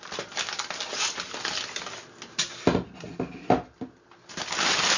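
Newspaper packing crinkling and rustling as it is pulled off a 3D-printed plastic part, with a couple of knocks around the middle and a longer burst of crumpling near the end.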